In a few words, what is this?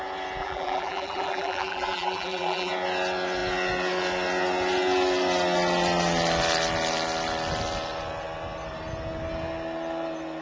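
model airplane engine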